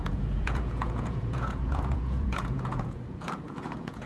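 Children's plastic quad roller skates rolling over brick paving: a low rumble with irregular clicks and clacks, the rumble dropping away about two and a half seconds in.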